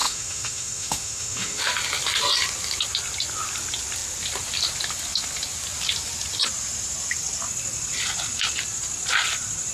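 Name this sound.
frying oil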